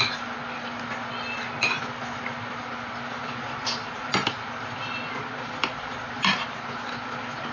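Metal spoon and fork clinking against a bowl while eating, about six sharp clinks, the loudest about six seconds in.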